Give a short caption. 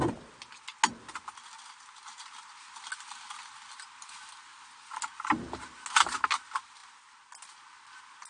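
Scattered clicks, taps and rattling of electrical cable and a hand tool being worked at a metal breaker panel.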